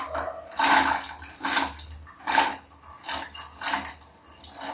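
Corn kernels dropped from a bowl into a steel saucepan of water, splashing and pattering in a string of short pours, about one and a half a second, growing fainter toward the end.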